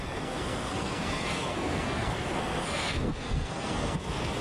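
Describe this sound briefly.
Sea surf washing and breaking over shallow rocks, with wind buffeting the microphone.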